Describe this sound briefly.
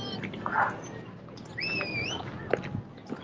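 Street sounds on a busy pedestrian walkway.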